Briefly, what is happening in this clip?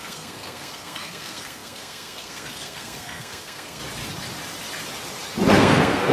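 Heavy rain falling steadily, with thunder.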